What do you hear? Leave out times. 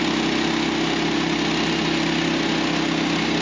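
Gasoline engine of a Woodland Mills HM130MAX portable bandsaw mill running steadily under load as the band blade saws along a log.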